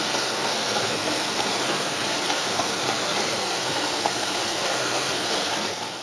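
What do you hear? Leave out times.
VanDam 570 printing machine and its line running: a steady, dense mechanical noise with faint steady whines.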